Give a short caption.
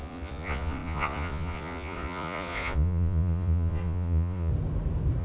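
Koi splashing at the water's surface as they crowd in to be fed, with sharp slaps.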